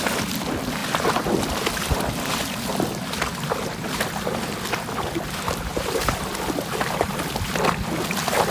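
Horses wading through shallow floodwater, their hooves splashing in a steady, uneven stream of sloshes.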